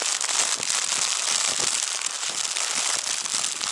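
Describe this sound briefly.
Wind-driven wet snow pelting down in a snowstorm, a dense crackling patter on the ground and the microphone.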